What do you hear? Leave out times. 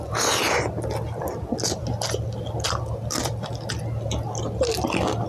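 Close-miked chewing of rice and fried egg eaten by hand, with frequent sharp, irregular mouth clicks and smacks. Fingers mix rice on the plate between mouthfuls, and a steady low hum runs underneath.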